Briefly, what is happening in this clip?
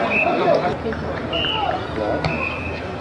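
Distant shouts and chatter of players and onlookers across an open football pitch, with a few short high-pitched calls.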